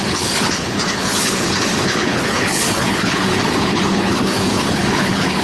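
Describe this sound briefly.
Freight cars of a manifest train, mostly tank cars and a boxcar, rolling past close by, with steel wheels clicking over the rail joints.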